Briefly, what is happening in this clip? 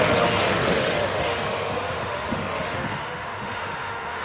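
Boeing 737-800's twin CFM56 turbofan engines on landing approach flying low past.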